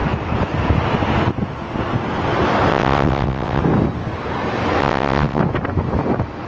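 Wind gusting on the microphone over the jet engine noise of an Airbus A321-200 taxiing onto the runway, the mix swelling and easing.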